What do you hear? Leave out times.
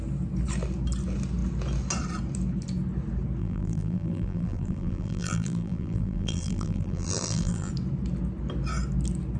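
Close-miked eating: a metal fork clinking and scraping against a ceramic bowl of spaghetti, with chewing in between.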